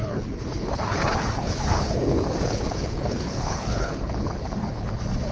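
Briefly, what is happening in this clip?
Loud, gusty wind rushing over the camera's microphone as a tandem paraglider flies through the air, with brief voice sounds now and then.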